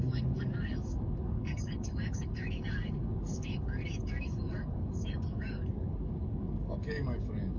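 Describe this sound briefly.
Road and engine noise inside a car cruising on a highway: a steady low rumble.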